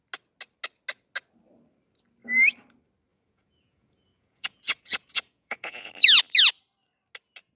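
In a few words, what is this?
parakeet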